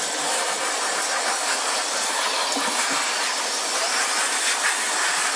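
iClean dog wash's built-in blow dryer blowing a steady, loud rush of air through its hose onto a large dog's wet coat to dry it.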